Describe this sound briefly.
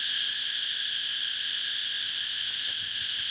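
Steady, high-pitched drone of an insect chorus, unchanging throughout, with a few faint soft sounds now and then.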